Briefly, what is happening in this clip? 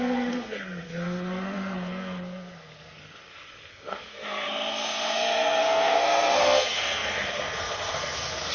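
Historic rally car engines revving hard on a gravel stage, the pitch climbing and dropping through gear changes and lifts as one car goes past and away.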